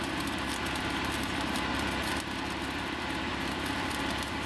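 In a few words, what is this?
rail welding machine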